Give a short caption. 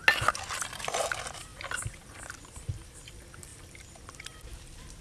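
A metal ladle scooping mutton curry out of a clay pot.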